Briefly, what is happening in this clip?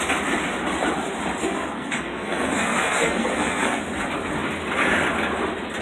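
Freight train's boxcars rolling past at close range: steady rumble and rattle of the cars, with repeated knocks of the wheels over the rail joints.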